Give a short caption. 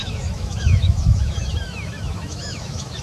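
Swallows twittering.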